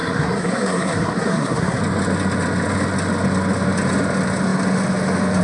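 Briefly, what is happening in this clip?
Kubota combine harvester's diesel engine running steadily as it cuts and threshes rice, a continuous low drone.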